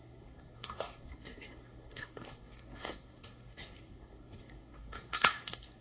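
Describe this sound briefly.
Snow crab leg shells being cracked and picked at close to the mouth, with chewing and eating mouth sounds: irregular sharp cracks and clicks.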